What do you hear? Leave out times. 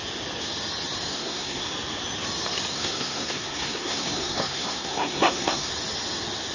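Steady high-pitched hiss of outdoor forest background noise.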